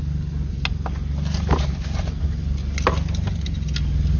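Plastic wiring-harness connectors and the stereo head unit's casing being handled, with a few short, sharp clicks and light rattles scattered through, over a low steady hum.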